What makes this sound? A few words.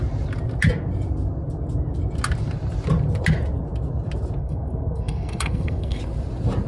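lighter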